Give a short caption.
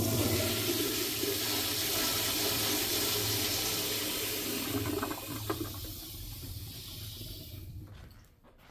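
Vintage Crane Santon toilet with a chrome flushometer valve flushing.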